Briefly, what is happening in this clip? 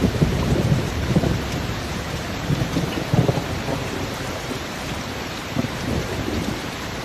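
Steady rain with deep thunder rumbling in and out.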